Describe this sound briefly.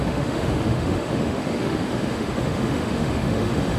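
Steady rushing background noise.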